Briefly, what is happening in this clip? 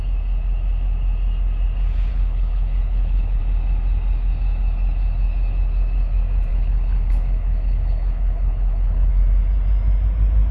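CSX GP40-2 diesel locomotive moving slowly at the head of a freight train.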